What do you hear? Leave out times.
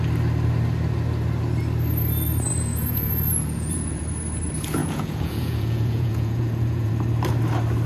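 Rear-loader garbage truck's diesel engine idling steadily, with scattered knocks and rattles as trash and cans go into the rear hopper.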